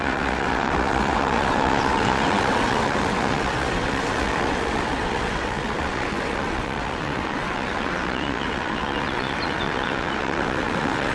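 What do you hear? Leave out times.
Street traffic.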